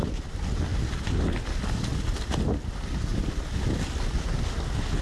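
Wind buffeting a handlebar-mounted microphone over the rumble of fat 29-plus mountain bike tyres rolling on a leaf-covered dirt trail, with scattered knocks from bumps.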